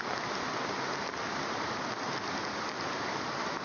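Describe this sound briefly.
Mountain river in spate after heavy rain, its water rushing steadily, with rain falling.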